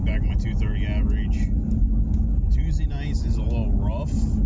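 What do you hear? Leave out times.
Steady low rumble of a car's road and engine noise heard from inside the cabin while driving, under a man's talking.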